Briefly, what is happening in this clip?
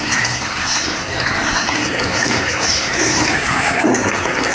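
Thick rohu fish-head and moong dal curry simmering in a pan, faintly bubbling and popping while a wooden spatula stirs through it.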